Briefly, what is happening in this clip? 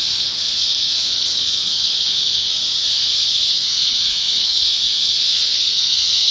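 A dense dawn chorus of many birds chirping at once: a continuous, high-pitched chatter of countless overlapping calls with no pause.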